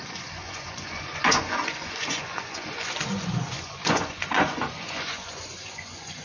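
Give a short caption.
Hot oil sizzling around fried chilli bajji as they are scooped out with a perforated metal ladle, with several sharp metal clinks of the ladle against the aluminium pot and mesh strainer.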